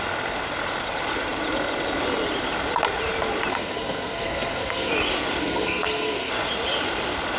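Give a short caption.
Wild boar sows and piglets at a bait site.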